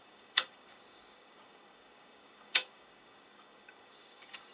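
Thumbwheel voltage-setting switch on a Solartron AS1414.2 bench power supply clicking as a finger steps the digit up: two sharp clicks about two seconds apart, with a faint tick near the end.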